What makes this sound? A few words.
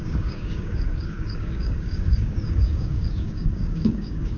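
cricket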